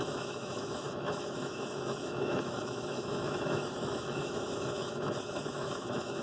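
Drill press running steadily with a flex-pad sanding disc in its chuck, sanding the outside of a wooden bowl held against it.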